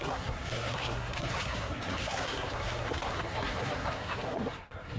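Bare feet splashing and kicking through shallow seawater at the shoreline, with many quick splashes over a low wind rumble on the microphone. About four and a half seconds in it drops to a quieter wash of small waves lapping on the sand.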